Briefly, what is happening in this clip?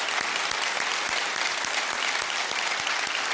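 A congregation applauding.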